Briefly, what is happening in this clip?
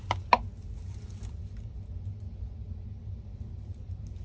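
A silicone spatula scraping and tapping against a plastic mixing cup as resin is poured out of it.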